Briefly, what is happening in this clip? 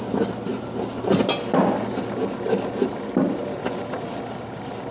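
A cloth rubbing polish onto a green plastic screwdriver handle, with several sharp clicks and knocks as the tools are handled on the bench.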